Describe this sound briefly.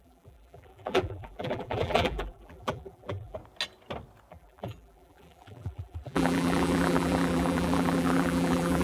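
An axe knocking and prying against a frozen, snow-covered white pine log, a series of separate thunks as the log is worked over on the sawmill bed.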